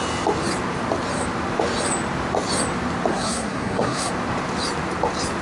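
Kitchen knife blade stroked in a steady back-and-forth rhythm across a kangaroo-leather strop loaded with metal polishing compound, about a stroke and a half a second. Each pass gives a soft swish with a light click. This is the final polishing of the edge, taking no steel off.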